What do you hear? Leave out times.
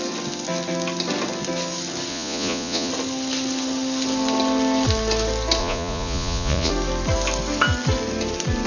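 Shredded cabbage and egg sizzling in hot oil in a wok while a wooden spatula stirs and tosses it, with scattered clicks of the spatula against the pan.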